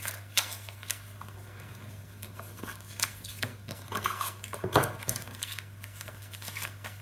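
Paper instruction leaflets and a thin cardboard box insert handled and shuffled: soft rustling with scattered light clicks and taps, the loudest about four and a half seconds in, over a faint steady low hum.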